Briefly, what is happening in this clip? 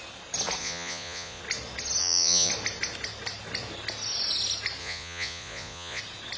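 Bird calls over fast, steady high chirping of insects.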